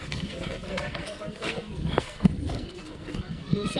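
Footsteps on a concrete bridge deck, a string of short knocks with one sharper one about halfway through, under faint voices.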